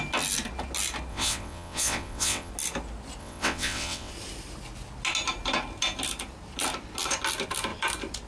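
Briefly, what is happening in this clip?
Socket ratchet wrench clicking in runs with short pauses, as M12 bolts holding the engine-stand bracket to the engine are tightened.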